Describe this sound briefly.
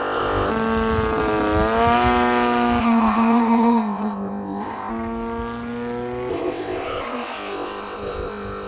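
DLE 55 single-cylinder two-stroke gas engine and propeller of a large RC aerobatic plane in flight, a steady drone that shifts in pitch as it manoeuvres.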